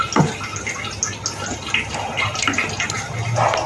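Cooking oil heating in a pan for a tadka: a faint sizzle with scattered small crackles, and one sharper tick about a third of a second in.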